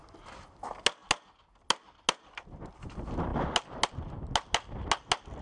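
Handgun shots fired rapidly during a practical-shooting stage, about a dozen sharp cracks. Most come in quick pairs (double taps), a fraction of a second apart, with short pauses between the pairs.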